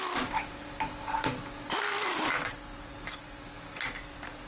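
Pneumatic air tool spinning the workholding fasteners on a steel modular fixture plate in two short bursts of about half a second, one right at the start and one about two seconds in, each with a whine that rises and then sags. Between the bursts come sharp metallic clicks and knocks.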